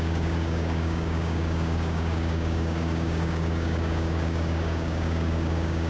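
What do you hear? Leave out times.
Cessna 172's piston engine and propeller droning steadily in flight: a low, even hum with a steady hiss over it.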